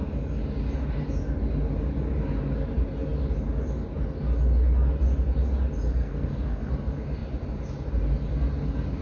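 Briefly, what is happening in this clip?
Alienware 17 R4 laptop's cooling fans running steadily during a reboot after a BIOS flash.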